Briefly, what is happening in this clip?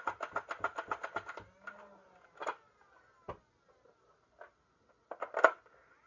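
Stock Nerf Strife flywheel blaster firing a rapid burst of about six darts, its flywheel motor whine falling away afterwards.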